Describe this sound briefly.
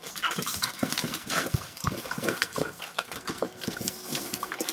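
An American Bully dog chewing and crushing a plastic bottle, which gives rapid, irregular crackles and crunches of plastic.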